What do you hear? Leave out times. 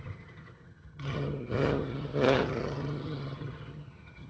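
2015 Subaru WRX STi's turbocharged flat-four idling steadily through a Tomei Expreme Ti titanium catback exhaust.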